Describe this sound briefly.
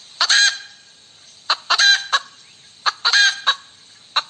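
Hen cackling.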